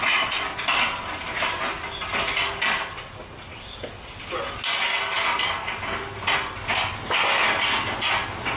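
Lengths of square steel tubing rattling and clanking against each other and their wheeled metal rack as it is pushed across concrete, in a string of irregular sharp clanks, busiest near the end.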